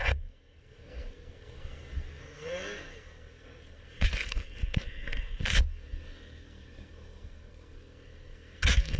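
Ski-Doo MXZ TNT 850's two-stroke twin idling steadily, with a short rising pitch about two seconds in. Three loud bouts of rubbing and knocking cut over it, at the start, in the middle and near the end, as hands handle the camera.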